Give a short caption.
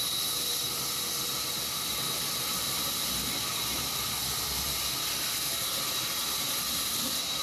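Sawmill saw cutting lengthwise through a mango log: a steady high-pitched whine over a hiss, running without a break.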